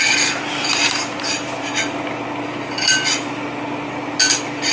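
Cat eating salmon bake from a small ceramic plate: irregular short clinks and clicks as it bites and licks at the food against the plate, with a sharp click about a second in.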